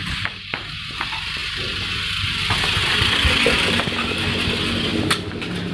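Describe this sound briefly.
Mini 4WD toy car's small electric motor and gears whirring as it runs along the ground, its wheels rattling on the paving and tiles.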